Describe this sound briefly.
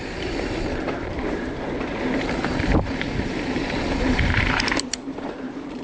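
Marin Mount Vision 8 mountain bike ridden along a dirt singletrack: a steady rumble of tyres and wind on the handlebar-mounted camera, with a few sharp knocks as the bike goes over bumps.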